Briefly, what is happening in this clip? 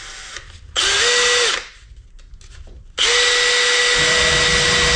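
Cordless drill spinning a steel threaded rod against a file clamped in a vise, a steady motor whine over the rasp of metal being filed to round a dome on the rod's end.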